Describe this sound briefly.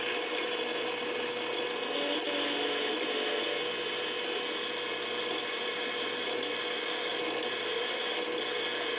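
Drill press running, its number 25 bit drilling tap holes for 10-24 screws into a machined metal part clamped in a vise. A steady motor tone lies under the scraping of the cut.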